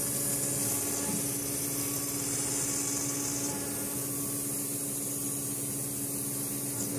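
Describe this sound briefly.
CNC router spindle running and cutting a part, a steady mechanical whine of several held tones over a steady hiss.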